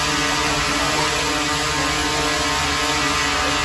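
Quadcopter drone hovering, its propellers giving a steady hum made of several steady tones.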